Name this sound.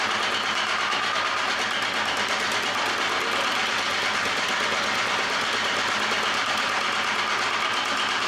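power hammer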